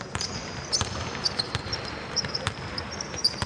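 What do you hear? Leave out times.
Basketball play on a hardwood court in a large sports hall: a ball dribbling and bouncing, many short high sneaker squeaks, and players calling out.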